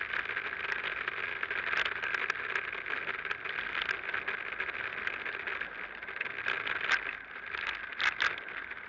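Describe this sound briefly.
Riding noise from a moving bicycle picked up by a bike-mounted action camera.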